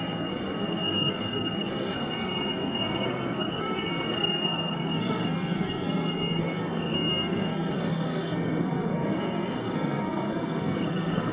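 Long double-stack intermodal freight trains rolling by, their steel wheels squealing against curved rail: several steady high-pitched squeal tones that shift in pitch over a continuous low rumble of the cars.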